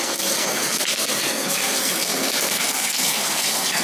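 Water running into a bath, a steady rush with irregular splashes, turned back on to rinse shampoo off a small dog.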